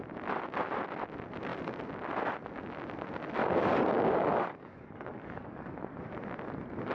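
Wind buffeting an action camera's microphone while riding along a road, a rough, fluttering rush that swells into a louder gust for about a second, roughly four seconds in.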